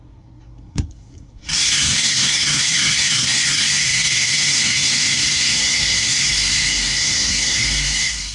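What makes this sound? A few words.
electric drill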